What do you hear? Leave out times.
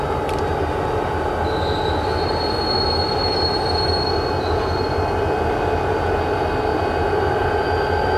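Grain train of covered hopper cars rolling slowly past, a steady rumble of wheels on rail. Thin high wheel squeals come in a couple of times.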